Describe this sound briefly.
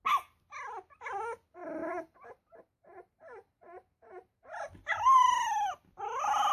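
Three-week-old puppies whining and yelping in a series of short cries that rise and fall in pitch.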